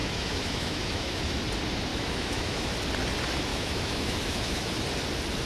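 Wind blowing steadily on the microphone: a constant, even hiss with no distinct events.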